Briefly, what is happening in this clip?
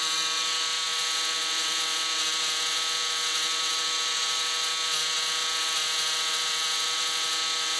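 Russian-made MK-17 model diesel (compression-ignition) engine running flat out on a test stand at about 9,700 rpm, a steady even-pitched buzz.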